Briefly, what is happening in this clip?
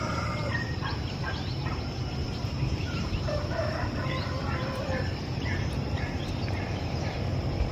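Rooster crowing a few times.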